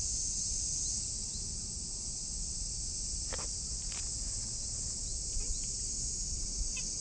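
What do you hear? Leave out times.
Steady high-pitched chorus of insects, over a low rumble of wind on the microphone.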